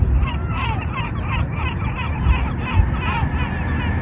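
A flock of greater flamingos calling: many short, overlapping goose-like honks that thin out near the end, over a steady low rumble.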